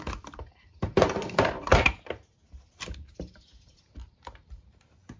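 Plastic clamshell housing of a corded Milwaukee impact wrench being pulled apart by hand: a dense run of knocks and clatter about a second in, then a few single clicks and knocks as the parts are handled on the wooden bench.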